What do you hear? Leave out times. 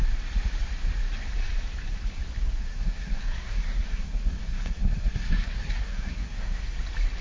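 Water rushing and splashing along a sailboat's hull as it moves through the sea, in washes that swell and fade, with wind buffeting the microphone as a low rumble.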